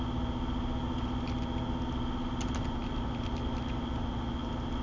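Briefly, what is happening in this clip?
Computer keyboard and mouse clicks, scattered and irregular, over a steady electrical hum with several constant tones.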